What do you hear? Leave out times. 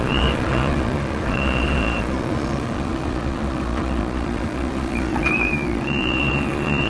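JCB backhoe loader's diesel engine running steadily with a constant drone, alongside a tipper truck's diesel engine.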